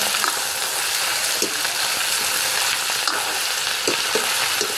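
Chicken pieces sizzling in hot oil in a metal karahi, stirred with a metal ladle that knocks and scrapes against the pan in sharp clicks every second or so.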